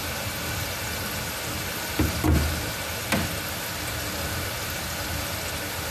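Two knocks in a kitchen, a loud one about two and a half seconds in and a lighter one just under a second later, over a steady low hiss.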